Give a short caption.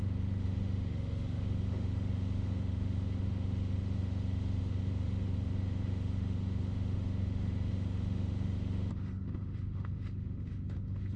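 An engine running steadily at a constant speed.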